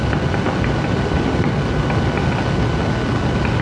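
Steady background rumble and hiss with a faint high whine, broken by a few light ticks.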